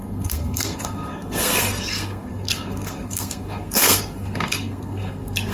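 Fried chicken being torn apart by hand and eaten: scattered small crackles of crisp skin and chewing, with one louder crunch about three and a half seconds in.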